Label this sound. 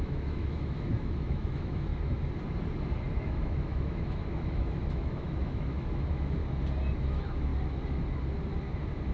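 train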